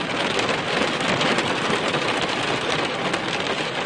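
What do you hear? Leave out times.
Steady rain falling on a surface: an even, unbroken hiss of many drops that holds at one level throughout.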